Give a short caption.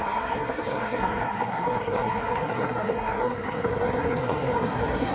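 Five GE diesel-electric freight locomotives working hard up a steep grade with a long, heavily loaded train, approaching and passing.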